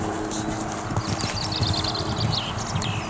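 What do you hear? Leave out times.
A horse's hooves thudding on sand footing as it canters past close by, in a repeated soft beat.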